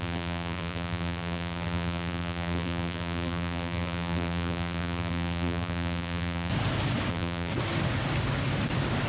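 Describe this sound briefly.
Small fountain jets splashing steadily into a pond, a continuous rain-like patter of water.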